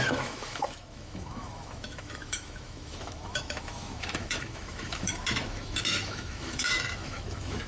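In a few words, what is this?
cutlery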